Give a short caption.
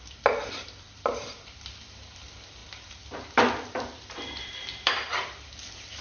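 Chopped shallots frying in hot coconut oil in a clay pot, sizzling while a spoon stirs them, knocking and scraping against the pot.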